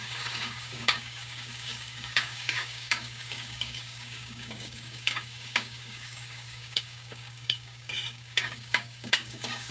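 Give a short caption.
Potato chunks sizzling in hot oil in a wok while a metal spatula stirs them, scraping and knocking against the pan again and again.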